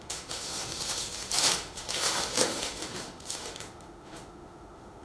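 Foil trading-card pack wrapper crinkling and tearing as a pack is pulled open by hand: a run of crackling rustles for about four seconds, loudest near the middle, then stopping.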